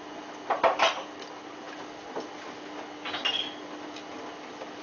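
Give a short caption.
Samsung WF8804RPA front-loading washing machine in its main wash.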